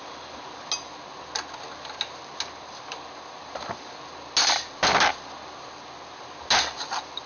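Metal knocking and clanking as a castor's stem is worked out of its socket in an office chair's base leg: a few light clicks, then loud clanks in two clusters, about halfway through and near the end.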